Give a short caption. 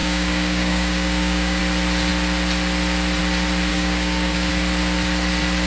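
Steady electrical hum made up of several constant tones over a low hiss.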